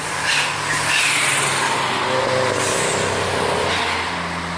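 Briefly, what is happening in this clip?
Several track cars passing one after another at speed, their engines revving hard.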